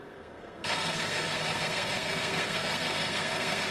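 Workshop band saw motor running with a steady hum and hiss. It comes in suddenly about a second in, after faint room sound.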